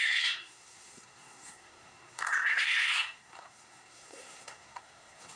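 Two loud, harsh calls from male quail, the first right at the start and the second about two and a half seconds later.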